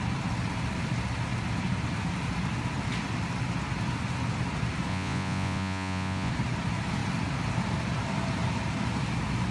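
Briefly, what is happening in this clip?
Go-kart engines running steadily as karts circle the track, a constant low hum with a faint whine above it.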